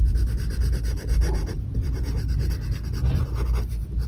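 Pencil drawing on sketchbook paper: faint, irregular strokes of graphite rubbing across the page, over a low background rumble.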